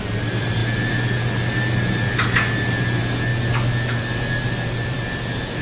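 Frameless glass door panels being slid along their track: a steady running hum from the rollers, with a few sharp clicks as the panels knock together, the loudest about two and a half seconds in.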